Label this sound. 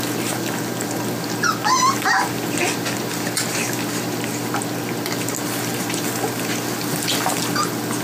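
puppy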